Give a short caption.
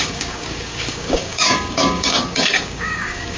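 A metal ladle scraping and knocking against a wok as an egg and punarnava-greens stir-fry is stirred and tossed, over light sizzling. The strokes come in two spells.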